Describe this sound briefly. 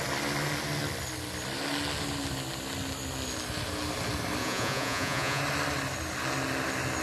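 Rotors of a large 20-litre agricultural spraying drone humming loudly as it hovers and descends to land. The pitch wavers up and down as the motors keep adjusting.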